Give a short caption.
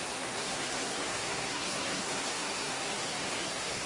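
Sea waves washing over a rocky shore, swelling and easing, with wind buffeting the microphone.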